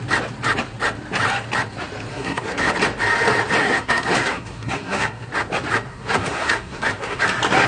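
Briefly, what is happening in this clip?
Epson WorkForce WF-5620 inkjet printer printing pages: the print head carriage shuttles back and forth with rapid clicking and rubbing.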